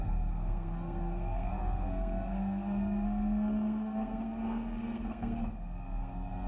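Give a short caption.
Four-cylinder engine of a BMW 318ti Compact race car heard from inside its stripped, roll-caged cabin, running hard at racing speed with road and wind noise. The revs climb and fall with the gear changes.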